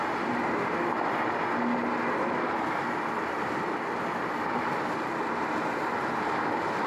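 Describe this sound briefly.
Steady road and tyre noise inside a car's cabin as it drives along a freeway.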